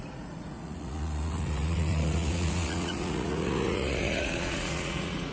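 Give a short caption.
Cars driving past on a steep hill road one after another, their engines and tyres rising and fading.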